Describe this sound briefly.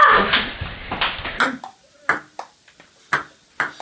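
Ping-pong ball clicking on a table tennis table.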